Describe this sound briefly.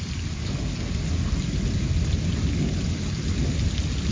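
Thunder rumbling over steady rain.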